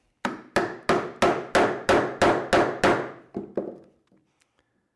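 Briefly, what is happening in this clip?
Bevel-edge chisel struck with a mallet, chopping a mortise into laminated 2x4 softwood.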